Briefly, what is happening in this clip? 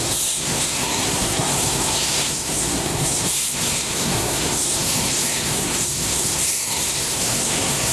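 Egg tray pulp-molding machine running.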